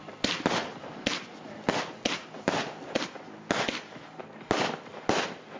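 Aerial fireworks going off: a rapid, irregular string of sharp bangs, about two a second, that stops about five seconds in.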